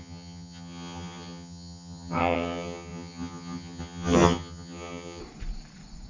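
A person's long exhale, like a sigh, a couple of seconds in, fading over most of a second; about two seconds later comes a brief sharp sound. A faint steady high-pitched hum runs underneath.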